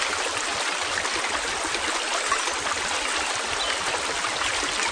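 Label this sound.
stream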